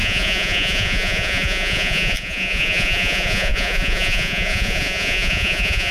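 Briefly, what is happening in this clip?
Dog sled gliding over packed snow behind a running dog team: a steady hiss from the runners and the dogs' movement, with a low rumble underneath.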